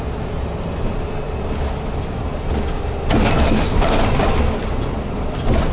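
Irisbus Crossway LE 12M bus on the move, heard from inside the driver's cab: a steady low engine and road rumble that turns suddenly louder and rougher about three seconds in.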